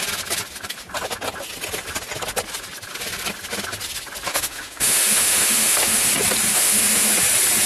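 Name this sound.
scrubbing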